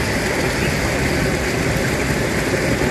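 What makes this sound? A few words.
stream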